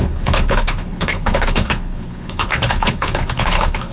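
Typing on a computer keyboard in several short bursts of keystrokes.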